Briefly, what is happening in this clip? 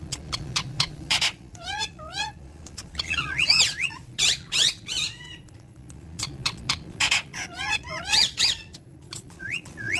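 Indian ringneck parakeet chattering: quick squawks, chirps and whistled calls that rise and fall in pitch, coming in runs on and off, over a steady low hum.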